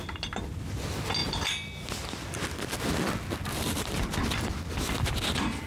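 Metal clinking and scraping as a quick-hitch adapter bracket is wiggled and lined up onto a tractor's lower three-point lift arm, with a couple of sharp ringing clinks near the start and about one and a half seconds in.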